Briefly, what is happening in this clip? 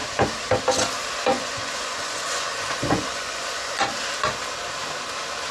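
Green vegetables sizzling as they fry in a metal saucepan, stirred with a long steel ladle that scrapes and clicks against the pan.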